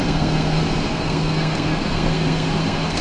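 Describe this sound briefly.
Car driving slowly, heard from inside the cabin: engine running with road and tyre noise under a low, steady drone.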